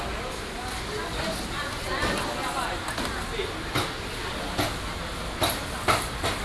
Traditional market, traffic sound